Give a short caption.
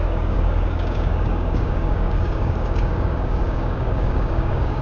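A steady low engine drone under outdoor city ambience.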